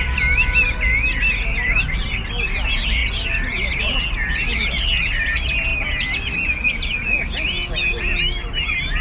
A lot of people put the cage hanging from a tree, Birdcage birds chirping, Binaural recording, Zoom H6+ Soundman OKM II